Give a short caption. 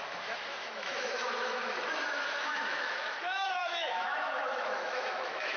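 Spectators chattering and calling out at an indoor ice hockey game, with sharp knocks of sticks and puck against the boards.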